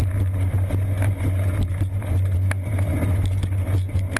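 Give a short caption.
Steady low rumble of wind and road vibration picked up by a GoPro Hero 2 on a bicycle's seat post as the bike rides over wet concrete, with scattered small knocks.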